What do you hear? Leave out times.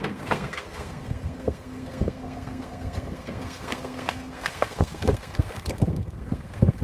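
Hyundai excavator demolishing a wood-frame house: its bucket and thumb crunch into the debris pile and wood cracks and splinters in repeated clusters, over the running engine and hydraulics. Wind buffets the microphone.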